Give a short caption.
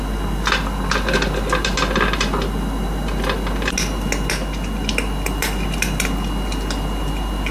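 A cat eating from a stainless steel bowl.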